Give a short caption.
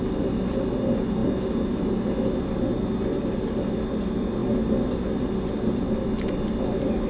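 Steady low hum and rumble of background room noise.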